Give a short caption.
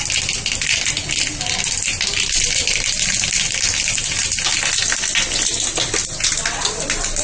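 Mustard and cumin seeds spluttering in hot oil in a small tempering pan: a dense, crackling run of pops over a hiss that grows busier, the sign that the oil is hot and the seeds are popping.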